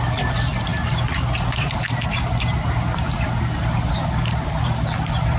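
A monkey licking and smacking at soft food on a plastic spoon, making quick, irregular wet mouth clicks. A steady low hum runs underneath.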